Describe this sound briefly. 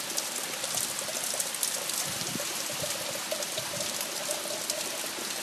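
Heavy tropical-storm rain falling steadily on a flooded lawn and foliage: a constant hiss thick with the patter of drops, with a faint steady hum underneath.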